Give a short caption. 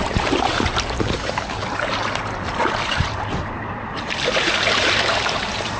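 River water splashing and sloshing in repeated irregular bursts as a hooked salmon is fought in the shallows and brought to the bank.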